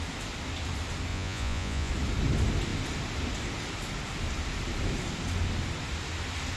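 Heavy rain falling, a steady hiss, with a low rumble that swells briefly about two and a half seconds in.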